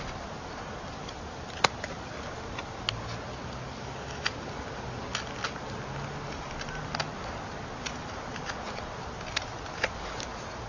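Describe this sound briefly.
Knife blade whittling a small piece of wood.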